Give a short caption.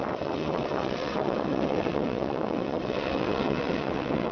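Boeing 737-300's CFM56 turbofan engines spooling up to takeoff thrust as it starts its takeoff roll.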